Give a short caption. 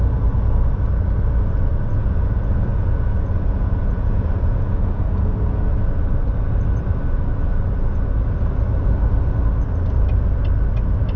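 Volvo VNL 760 semi-truck driving at a steady pace: a constant low engine drone with road noise.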